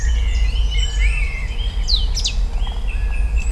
10:00 voices, crows, fluttering wings, other birds
Deutschland, 23 May 2020